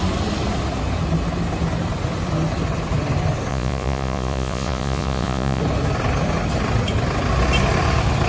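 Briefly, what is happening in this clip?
Street traffic on a wet road: car, bus and truck engines running and pulling through, with a broad hiss of tyres on wet asphalt.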